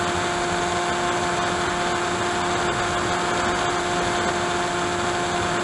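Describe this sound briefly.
Steady drone of an AXN foam model plane's electric motor and propeller at constant cruise throttle, with a rush of airflow hiss, picked up by the camera mounted on the plane.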